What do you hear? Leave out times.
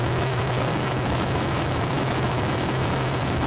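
Harsh noise played live through a chain of effects pedals and a small mixer: a loud, dense wall of distorted noise over a steady low drone.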